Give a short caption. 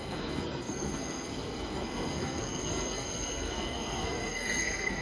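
R142A New York City subway train running.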